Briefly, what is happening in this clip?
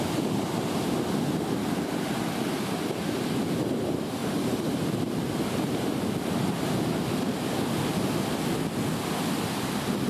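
Heavy storm surf breaking around the piles of a concrete pier and washing up onto a sand beach: a continuous loud rush of churning water.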